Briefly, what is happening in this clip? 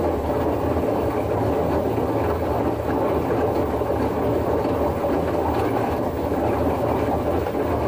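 LG front-loading washing machine drum tumbling wet laundry in water: a steady motor hum with the churning and sloshing of the load.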